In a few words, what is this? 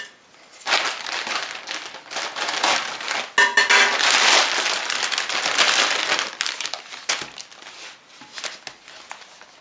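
plastic packaging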